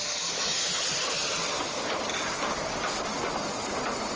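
Steam locomotive venting steam from its cylinders, a loud steady hiss of escaping steam.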